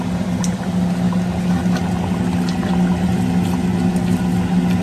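Chicken curry in coconut milk simmering in a stainless steel pot, under a steady low hum, with a few faint clicks.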